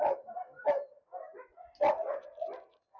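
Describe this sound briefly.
Dogs barking: about half a dozen short barks, irregularly spaced.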